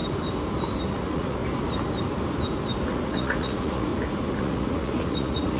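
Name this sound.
songbird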